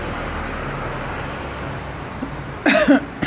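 A person coughing once, short and loud, near the end, over steady low background noise.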